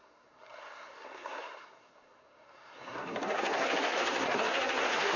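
A two-bladed light helicopter hovering close overhead. Its rotor chop comes in about three seconds in and stays loud and steady: a fast, even beat over a dense rushing noise. A few soft swishes come before it.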